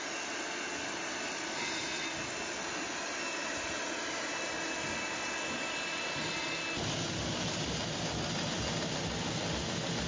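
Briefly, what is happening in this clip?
Electric diamond core drill on a rig stand running, its water-cooled bit grinding into a concrete slab with a steady motor whine.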